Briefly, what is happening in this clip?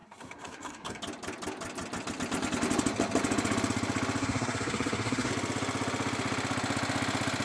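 Cub Cadet 107's Kohler K241 10 hp single-cylinder engine starting.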